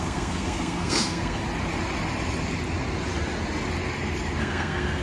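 Steady outdoor background of road traffic rumbling beside a seafront promenade, with a short hiss about a second in.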